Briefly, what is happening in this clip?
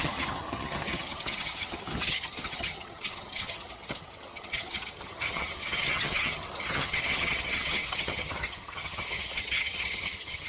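Irregular clattering and clinking of small hard objects: many sharp clicks at no steady rhythm, over a hissing noise.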